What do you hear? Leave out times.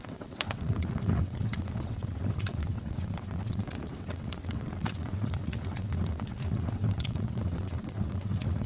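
Wood fire burning in a fireplace: scattered sharp crackles and pops over a steady low rumble of flame.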